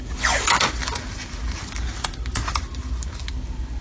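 Paper washi tape being pulled off its roll with a brief ripping sound about half a second in, followed by light clicks and taps as the tape is handled and pressed onto the page. A faint distant siren sounds underneath.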